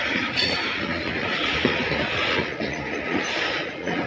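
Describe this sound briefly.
Indian Railways goods train of tank wagons rolling past, its wheels clattering over the rail joints in a steady rumble.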